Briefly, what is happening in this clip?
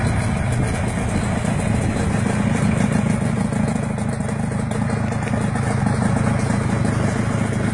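Suzuki RGV250 VJ22 motorcycle, fitted with a 500cc engine, idling steadily.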